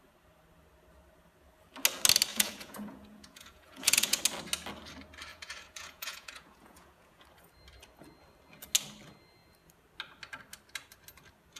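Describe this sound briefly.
Metal parts of an exercise bike being handled and fitted: rattling clicks and taps from the upright post, its knob and the frame joint.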